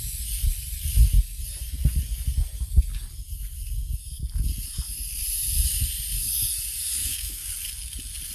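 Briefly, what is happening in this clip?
Fine shower of water from a spray nozzle falling on potted succulents and their gravel, a steady hiss throughout. Irregular low thumps come and go under it.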